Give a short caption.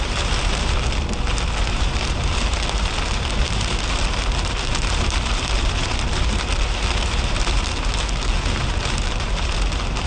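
Heavy rain pattering on a car's windshield and roof, with the steady hiss and low rumble of tyres on a wet highway, heard from inside the cabin of a moving 2010 Toyota Camry.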